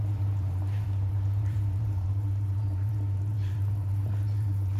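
Pot of soup boiling, with faint scattered bubbling pops over a loud, steady low hum.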